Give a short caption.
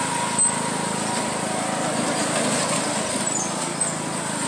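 John Deere riding lawn mower engine running steadily while it tows a rider sliding on a board over grass and dirt.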